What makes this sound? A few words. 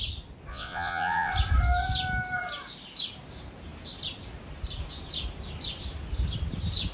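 rooster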